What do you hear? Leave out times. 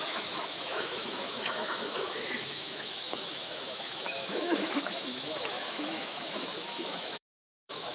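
Steady high-pitched hiss of a forest insect chorus.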